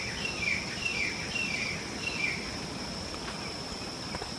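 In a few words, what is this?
animal chirps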